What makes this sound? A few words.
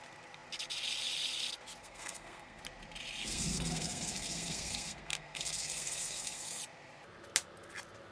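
sanding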